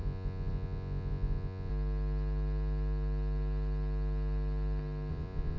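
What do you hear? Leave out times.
Steady electrical mains hum on the audio feed.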